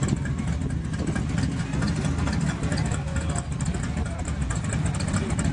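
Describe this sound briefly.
Passing street traffic: a steady low engine rumble from cars and trucks driving by, with the engine note rising and falling several times as vehicles pull past and accelerate.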